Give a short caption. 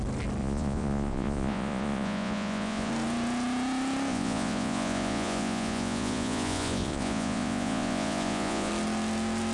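1966 Ford GT40's V8 engine at racing speed, heard loud from inside the cockpit. Its note climbs under acceleration and drops sharply several times at gear changes and lifts for corners.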